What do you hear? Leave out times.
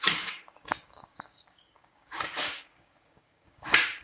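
A cleaver chopping through purple eggplant onto a plastic cutting board.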